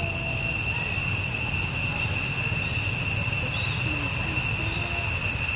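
Steady insect chorus: a continuous high whine held at a few fixed pitches over a low steady rumble, with a few faint short calls scattered through it. The sound cuts out completely for a moment near the end.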